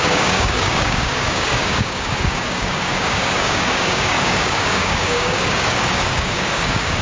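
Water pouring down a tiered stone cascade fountain, a steady rush of splashing water.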